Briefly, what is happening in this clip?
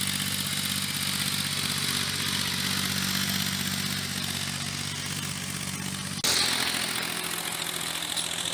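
Diesel farm tractor engine running steadily while it pulls a seedbed cultivator through loose soil, growing louder as it comes closer.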